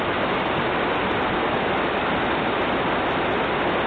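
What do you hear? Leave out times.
Steady, loud rushing of water, an even noise that does not change.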